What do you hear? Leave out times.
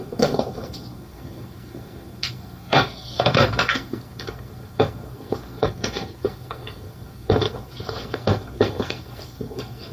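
Irregular clicks, taps and knocks of plastic and metal parts as a laser printer's fuser assembly is handled and taken apart by hand.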